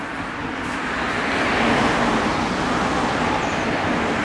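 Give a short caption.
Road traffic.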